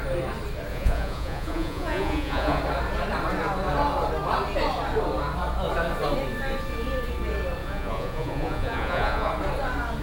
Guangming St., Xindian Dist., New Taipei City - In the restaurant
In the restaurant